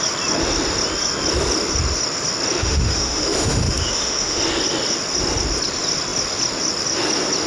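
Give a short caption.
Steady high-pitched chorus of insects such as crickets or cicadas, unbroken throughout. Faint rustling and a few soft knocks sound underneath.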